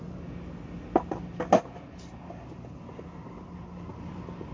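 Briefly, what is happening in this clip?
Skateboard on concrete during trick attempts.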